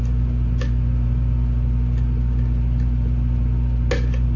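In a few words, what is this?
lock pick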